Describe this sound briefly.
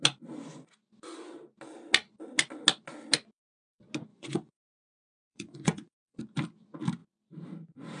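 Small neodymium magnetic balls clicking sharply as they snap together, over rubbing and scraping as strips and panels of the magnets are handled and slid on a hard surface. The clicks come in quick irregular runs, broken by several sudden short silences.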